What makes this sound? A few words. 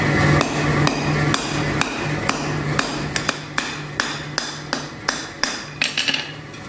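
hammer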